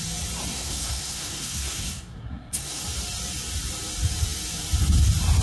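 Compressed air hissing steadily through an air chuck and valve stem into a flat tractor rear tire as it is inflated, cut off briefly a little over one and a half seconds in and then resumed. Low rumbling and knocks come in over the last second and a half.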